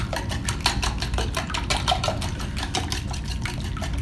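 Wire whisk beating raw eggs with spices in a bowl: a rapid, fairly even run of light clicks as the wires strike the bowl, with wet sloshing of the egg mixture.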